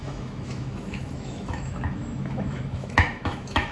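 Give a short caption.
Noodles slurped and chewed close to the microphone.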